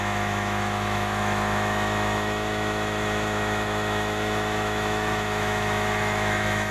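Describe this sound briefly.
TVS Star City 110 cc single-cylinder engine running at a steady fast idle while its carburettor idle screw is turned with a screwdriver.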